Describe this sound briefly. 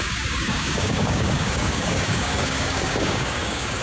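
Busy city street ambience: steady traffic noise.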